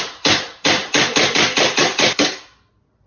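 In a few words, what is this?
airsoft pistol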